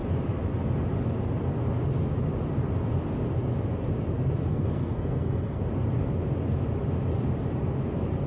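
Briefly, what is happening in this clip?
Steady road and tyre rumble with engine hum inside a car cruising on a motorway.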